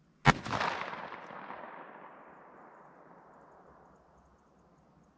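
A single shot from a .45 Colt handgun firing a Hornady Critical Defense 185-grain load, about half a second in, followed by a long rolling echo that fades away over several seconds.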